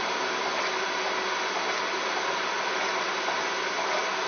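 Laser cutter at work cutting acrylic sheet: a steady rushing noise of its fans and air blowers, with a faint low hum underneath.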